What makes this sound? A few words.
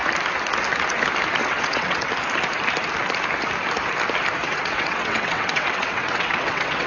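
applause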